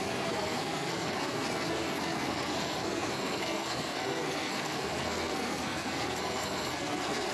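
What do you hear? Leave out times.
Muddy flash-flood water rushing down a street, a steady, even wash of flowing water.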